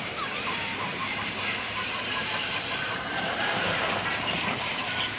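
Several battery-powered Plarail toy trains running on plastic track: a steady whir of their small electric motors.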